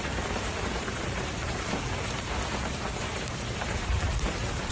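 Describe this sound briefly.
A shower of small volcanic rocks and ash thrown out by Mount Etna's eruption, falling onto the ground and roofs: a steady, dense hiss of countless small impacts with scattered sharper ticks, the sound of tephra fall during the eruption.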